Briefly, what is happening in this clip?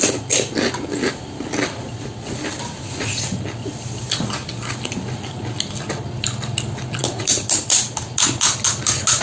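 Mouth-eating sounds of crisp puchka (pani puri) shells.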